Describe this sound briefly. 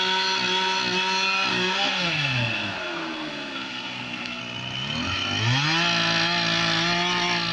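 Petrol chainsaw cutting into a pine log.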